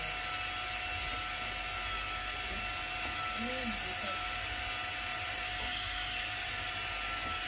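Jeweller's rotary handpiece running with a steady high whine while its burr works the surface of a gold bracelet, with light scraping as the bit touches the metal.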